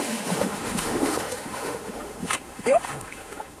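Shallow seawater sloshing and splashing as a person wades through it, loudest in the first two and a half seconds.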